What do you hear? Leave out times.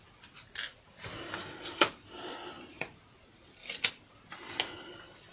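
Small craft scissors snipping paper and paper being handled.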